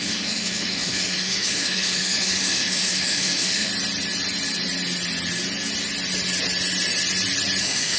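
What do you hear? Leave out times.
MJ500 horizontal band sawmill running, its band blade cutting lengthwise through a log: a steady hiss of sawing over a low, even machine hum.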